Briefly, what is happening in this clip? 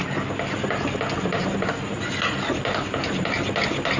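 A metal spoon stirring chocolate lava cake batter, thinned with a little milk, in a glass bowl, scraping and clinking against the bowl in irregular taps.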